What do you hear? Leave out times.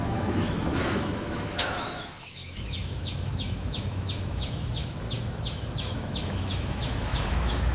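Outdoor ambience.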